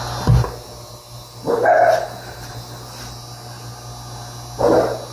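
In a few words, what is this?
dog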